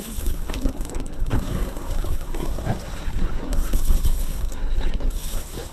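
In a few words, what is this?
fishing reel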